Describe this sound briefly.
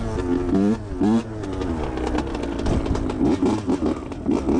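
Dirt bike engine revving up and down as it is ridden, with the pitch rising and falling again and again.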